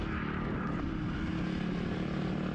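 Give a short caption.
Dirt bike engine being ridden hard, its revs climbing and dropping again and again as the throttle opens and shuts.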